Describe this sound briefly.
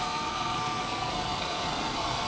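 SINGCHEER wire take-up machine running: electric motor driving a large steel spool at speed, a steady mechanical whir with a high whine and slowly falling tones.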